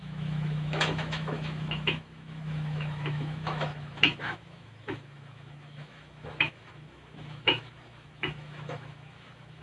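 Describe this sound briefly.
Rolling pin working dough on a wooden table: a low rumble in stretches as it rolls, with scattered knocks and taps at irregular intervals.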